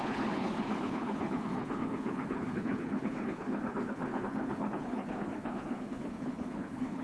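Steam-hauled train on a heritage railway running along the line with a steady, continuous noise of the train in motion.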